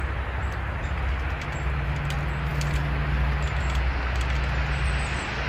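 A low, steady engine-like rumble that grows slightly stronger about one and a half seconds in, with a few faint light ticks over it.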